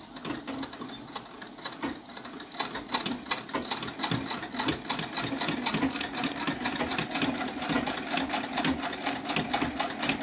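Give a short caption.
1891 Singer treadle sewing machine stitching.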